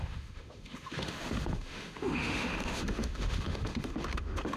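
Scattered knocks and clicks of a fish and fishing gear being handled aboard a plastic sit-on-top kayak, over a low rumble of wind on the microphone. Just past two seconds in comes a short higher-pitched hiss.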